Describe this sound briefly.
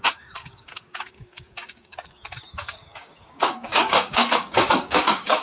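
Footsteps clacking on hard tiled floor and stone stairs.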